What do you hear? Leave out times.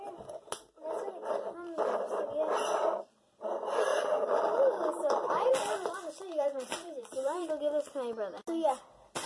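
A girl's voice, talking or half-singing indistinctly, with scattered sharp clicks and knocks of hard plastic toy building blocks being handled and snapped together.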